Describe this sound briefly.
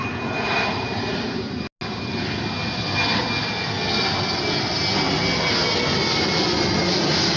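Jet engines of a Boeing 737 airliner climbing out after takeoff, a steady rushing engine noise that grows louder as the plane comes overhead.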